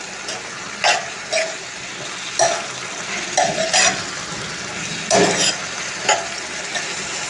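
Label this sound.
stirring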